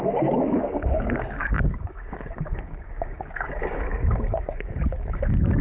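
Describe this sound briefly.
Muffled underwater sound of water moving around a swimmer: sloshing and gurgling with uneven dull thumps and surges, and no high sounds.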